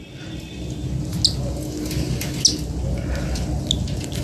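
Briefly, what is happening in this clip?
Newly hatched cockatiel chick peeping.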